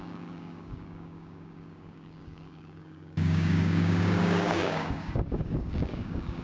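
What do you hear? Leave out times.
Ultralight trike's engine and propeller droning steadily as the trike flies away and fades.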